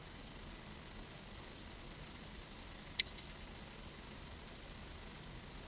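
Steady low background rumble with a faint high-pitched steady tone, and one short sharp click about three seconds in.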